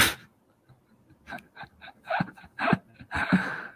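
A man laughing close to a microphone: a sharp breathy burst, then a string of short, uneven breathy chuckles.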